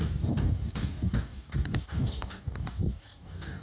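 Irregular footsteps on a hard tiled floor, mixed with a few sharp clicks and knocks. The sounds thin out in the last second.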